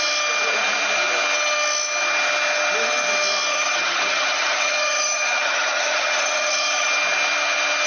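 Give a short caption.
Multi-spindle CNC wood carving machine at work: its high-speed router spindles whine steadily at a fixed pitch over the hiss of the cutters carving wooden chair legs.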